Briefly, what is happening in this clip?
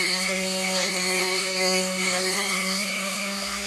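A motor running steadily at constant speed with a hum and whine.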